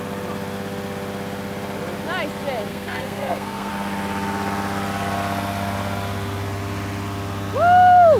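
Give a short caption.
An engine on a bowfishing boat hums steadily.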